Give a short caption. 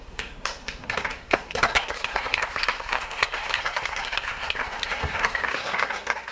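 A small group clapping.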